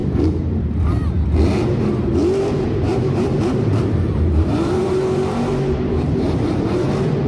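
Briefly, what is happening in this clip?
Monster truck's supercharged V8 revving hard, its pitch rising and falling repeatedly as the truck is driven through a freestyle run.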